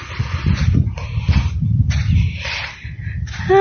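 Wind buffeting the phone's microphone in an uneven low rumble, with light rustling noise from handling; a woman's voice starts speaking near the end.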